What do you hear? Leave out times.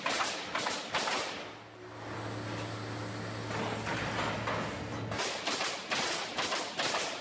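Automatic pallet nailing machine.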